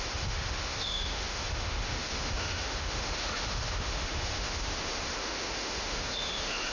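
Outdoor ambience: a steady rustling hiss over a low, fluctuating rumble, with a small bird giving short, high, downward-sweeping chirps, clearest about a second in and again near the end.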